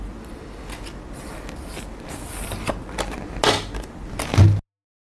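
Playing cards being handled at a table: faint rustling with a few small clicks and one sharp click a little over halfway through, then the sound cuts to dead silence near the end.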